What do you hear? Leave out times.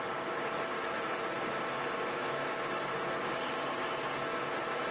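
Metal lathe running with its chuck spinning, a steady mechanical whine from the gear drive.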